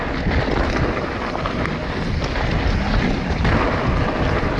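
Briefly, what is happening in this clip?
Wind buffeting the microphone of a handlebar-mounted camera on a mountain bike, with knobby tyres rolling over a dirt trail and the bike rattling over bumps.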